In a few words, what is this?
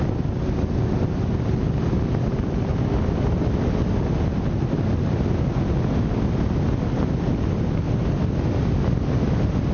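wind noise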